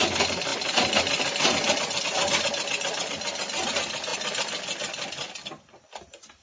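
Black SAGAR sewing machine stitching a seam, a fast, even clatter of needle and mechanism that stops about five and a half seconds in, leaving a few faint clicks.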